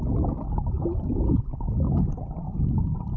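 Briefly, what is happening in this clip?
Muffled underwater noise picked up by a submerged camera while snorkeling: continuous water movement with irregular swells, and nothing above a low, dull range.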